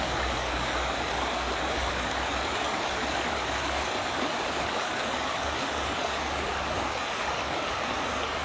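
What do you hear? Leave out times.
River water rushing steadily over a low weir.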